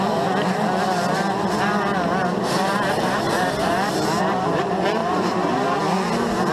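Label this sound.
dirt bike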